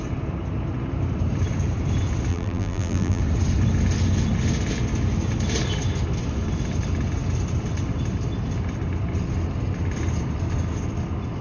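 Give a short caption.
Steady low rumble of a route bus's engine and road noise, heard from inside the moving bus, with a few short clicks scattered through it.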